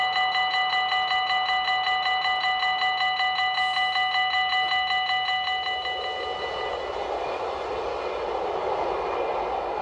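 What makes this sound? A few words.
level crossing bell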